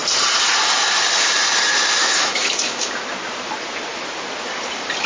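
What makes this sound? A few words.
water tap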